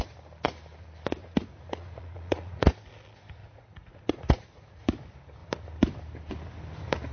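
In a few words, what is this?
fireworks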